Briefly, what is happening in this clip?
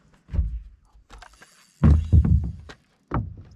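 Fishing reel being cranked with mechanical clicking while a hooked fish is fought, among irregular knocks and thumps on the boat deck.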